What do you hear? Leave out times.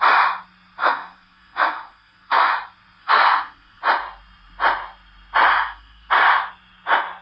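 Model steam locomotive's sound decoder chuffing as the engine gets under way.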